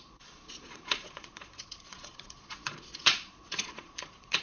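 Irregular small plastic clicks and rattles of a quartz clock movement being handled, its plastic gears and casing pressed and pried by fingers; the loudest click comes about three seconds in.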